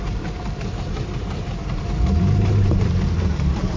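Low, steady outdoor rumble with a louder low droning hum that swells for about a second and a half in the second half.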